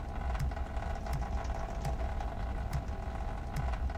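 Computer keyboard number keys being pressed to switch views: about half a dozen short, separate key clicks spread over a few seconds, over a steady low hum.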